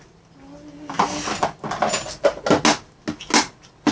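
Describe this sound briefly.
Clattering and clinking of dishes, a spoon and plastic food containers being handled on a metal tray, in irregular short bursts with brief pauses between.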